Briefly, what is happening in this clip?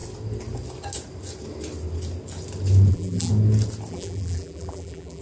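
Silicone spatula stirring and scraping a thick flour-and-water sourdough starter in a bowl.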